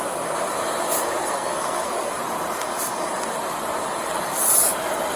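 Steady hum of vehicle engines idling in stopped interstate traffic, with three short high hisses, the last and loudest about four and a half seconds in.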